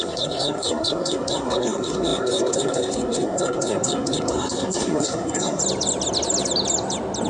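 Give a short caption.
Thrush (sabiá) nestlings begging.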